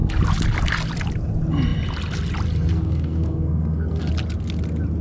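Water splashing and trickling as a small bass is reeled in to the side of a kayak, strongest about half a second in, with a steady low rumble underneath.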